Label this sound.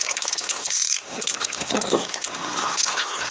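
bricks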